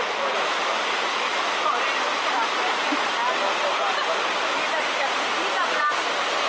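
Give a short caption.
Steady rush of a small waterfall and the stream pool below it, with small irregular splashes over the constant noise.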